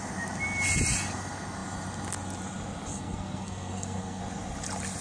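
Kubota tractor's diesel engine running steadily at idle, with one short thump about a second in.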